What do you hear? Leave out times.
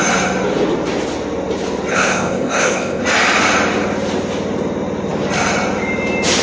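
Fukuoka City Subway train standing at the platform just after stopping, with a steady low hum from its equipment.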